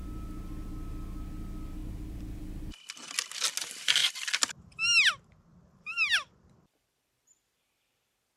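A steady low hum. About two and a half seconds in, pine branches rustle and crackle as they are handled. Then come two high, falling cow elk mews about a second apart, each sliding from a squeal down to a lower note.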